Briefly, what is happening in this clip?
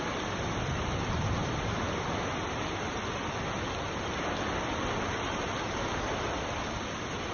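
Heavy rain pouring down steadily on trees and grass in a rainstorm, an even hiss of rainfall.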